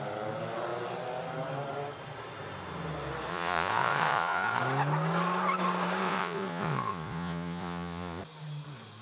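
Ford Puma 1.7's four-cylinder engine revving up and falling back repeatedly as the car is driven hard through a slalom. The tyres squeal through a tight turn from about three and a half to six and a half seconds in, the loudest part. Near the end the engine is quieter and farther off.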